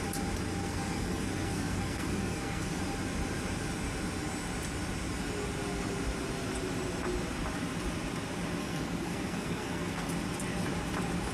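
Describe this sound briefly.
Steady cabin noise inside a Boeing 737-800 with its engines running: an even hum and rumble, with a few faint clicks.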